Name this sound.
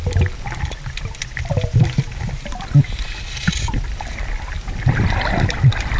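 water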